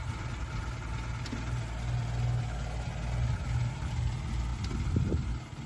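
1946 Morris Eight Series E's small four-cylinder side-valve engine idling steadily, bubbling away.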